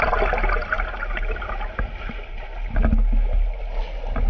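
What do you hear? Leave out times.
Water and bubble noise picked up by a submerged camera in a swimming pool: a steady muffled wash with a constant low hum.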